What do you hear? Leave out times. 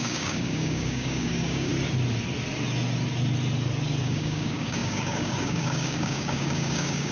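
Powerhouse gasless flux-core MIG welder laying a weld to join steel nuts to a sprocket.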